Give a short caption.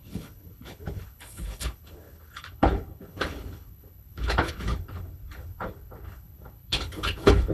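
Irregular clicks, knocks and rustles from handling fan wiring and closing lever-style wire connectors.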